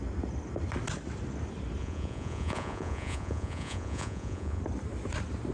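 Aerial fireworks going off: a series of sharp bangs at irregular spacing, about five loud ones, two of them close together about a second in, with a brief faint hiss between the bangs.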